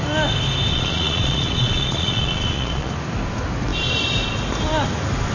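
Jet aircraft engine noise: a steady low rumble under a high whine of several close steady tones, which breaks off about two and a half seconds in and returns about a second later. A few short bird chirps are heard near the start and again about four and a half seconds in.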